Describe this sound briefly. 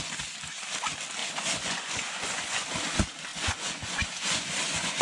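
Western Mountaineering Bison sleeping bag being handled: dense, irregular rustling and crinkling of its nylon shell.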